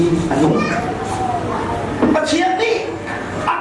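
Speech only: a man preaching emphatically into a handheld microphone.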